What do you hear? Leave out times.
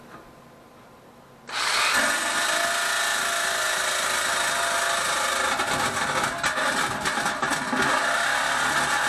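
Electric jigsaw cutting into a lawn tractor's sheet-metal dash panel.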